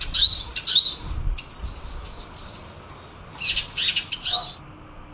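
Eurasian siskins calling at a trap cage: three bouts of thin, curved whistled notes, with a quick run of four near the middle.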